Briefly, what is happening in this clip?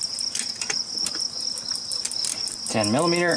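Steady high-pitched insect chirring throughout, with scattered sharp clicks and ticks of hand tools and linkage parts being worked on an engine.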